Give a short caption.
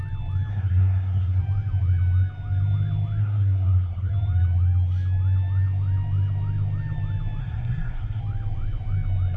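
Fire engine siren sounding as the truck drives, heard from inside the cab.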